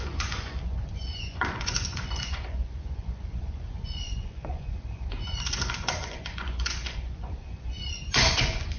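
Torque wrench ratcheting on a supercharger plate bolt in short runs of clicks. About eight seconds in comes one sharper, louder click, the wrench breaking over at its 100 inch-pound setting.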